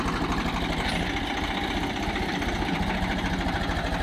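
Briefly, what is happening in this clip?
Swaraj 735FE tractor's three-cylinder diesel engine running steadily with an even, fast chug.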